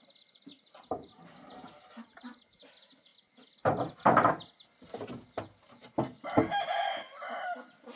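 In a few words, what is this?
rooster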